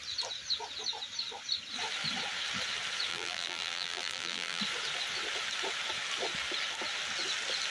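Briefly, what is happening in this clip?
Small snake fish and okra frying in oil in a metal kadai, sizzling and crackling while a ladle stirs and knocks against the pan.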